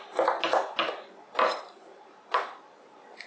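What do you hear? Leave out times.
Kitchen knife chopping spring onions on a wooden cutting board.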